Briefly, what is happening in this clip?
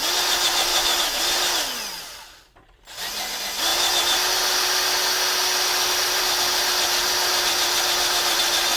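Cordless drill running as its bit enlarges a broken-stud hole in a cast iron exhaust manifold flange.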